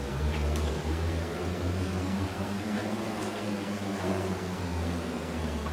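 A steady low hum made of several low tones, with a few faint clicks over it.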